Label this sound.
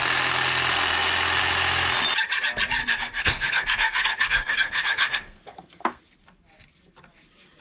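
power tool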